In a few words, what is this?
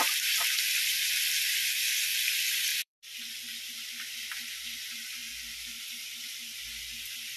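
frying pork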